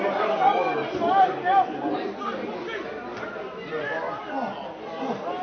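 Spectators' voices talking and calling out over one another, an indistinct chatter of several people.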